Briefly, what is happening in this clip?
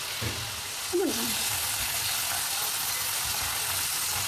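Cornstarch-coated potato fries sizzling in hot oil in a pan, a steady frying hiss, as a slotted spatula stirs them and lifts them into a wire strainer.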